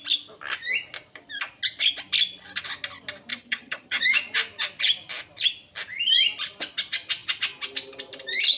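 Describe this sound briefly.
Javan myna singing.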